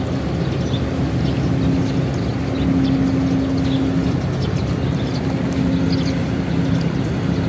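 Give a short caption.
Low, steady drone of ship engines across the harbour.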